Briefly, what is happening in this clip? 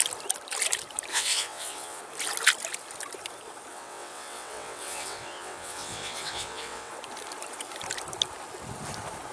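River water running steadily.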